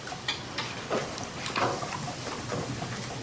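Courtroom room noise as people move about: shuffling with a few scattered small knocks and clicks over a steady background hiss, and no clear speech.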